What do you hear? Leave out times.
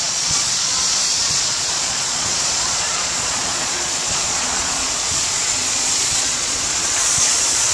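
A steam train on the nearby line: a steady hiss.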